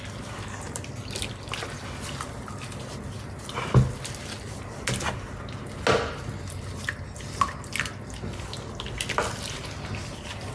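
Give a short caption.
Pink hair-dye liquid dripping and splashing in a plastic bowl as a wig is lifted, squeezed and pushed back down, in scattered short wet sounds.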